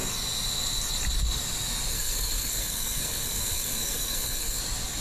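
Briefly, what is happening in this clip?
Handheld propane torch burning steadily.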